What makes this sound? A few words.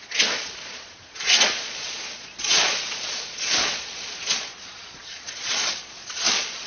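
rake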